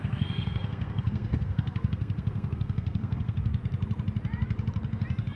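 A machine running in the background: a low, steady rumble with a fast, even pulse.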